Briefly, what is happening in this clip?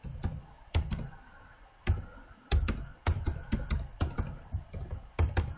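Typing on a computer keyboard: a run of irregular keystrokes.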